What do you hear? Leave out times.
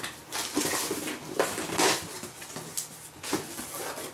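Cardboard shipping box being opened by hand: packing tape pulled off and the flaps folded back, with rustling and a series of sharp cardboard knocks and rips.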